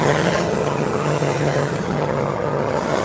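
Steady drone of a boat engine on the water, mixed with wind on the microphone and wave noise.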